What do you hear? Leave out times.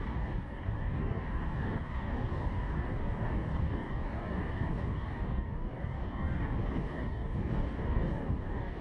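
Motor scooter riding along a road, heard from a helmet-mounted camera: a steady rush of wind on the microphone over the scooter's engine running at a steady speed.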